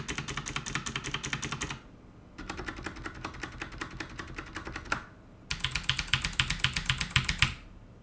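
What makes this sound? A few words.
mechanical keyboard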